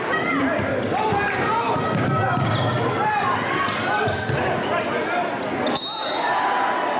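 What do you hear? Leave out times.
Live basketball game sound in an echoing gym: crowd and player voices, a ball bouncing, and many short squeaks of sneakers on the court floor.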